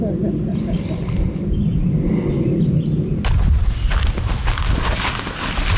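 Footsteps pushing through brush and dry leaves, with crackling and rustling that start about three seconds in.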